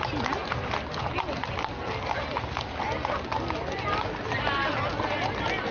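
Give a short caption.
Horses' hooves clip-clopping at a walk on a paved street as a file of riders passes, over steady chatter from a crowd of onlookers.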